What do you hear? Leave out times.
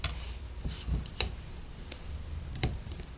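Scattered light clicks and ticks with a few short scrapes, from a plastic scraper and a rubber stamper being worked over a metal nail-stamping plate.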